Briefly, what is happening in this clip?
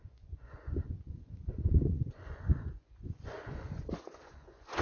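Hiking footsteps crunching and scraping on a steep trail of loose volcanic rock and gravel, with sharp clicks of stones under the boots. Low rumbling bursts come and go between the steps.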